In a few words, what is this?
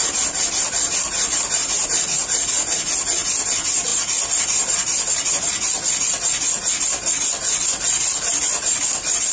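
knife sharpening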